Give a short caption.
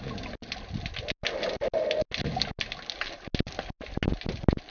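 Muffled underwater sound picked up through a GoPro's waterproof housing: irregular low whooshes of water and faint knocks, with two short low tones and many brief drop-outs.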